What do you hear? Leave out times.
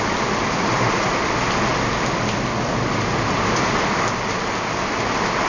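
Heavy rain pouring down in a severe thunderstorm, with thunder rumbling.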